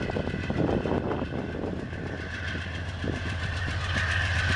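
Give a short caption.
Pair of GE Dash-9 diesel-electric locomotives working hard as they pull a loaded iron-ore train away: a steady low engine drone with a high whine over it. Wheels knock now and then as the loaded ore wagons roll over the track.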